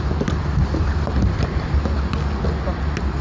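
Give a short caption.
Football being juggled.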